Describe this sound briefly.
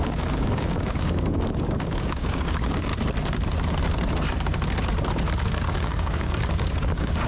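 Steady noise aboard a pole-and-line tuna fishing boat: the boat's engine running, water jets spraying onto the sea surface, and wind buffeting the microphone.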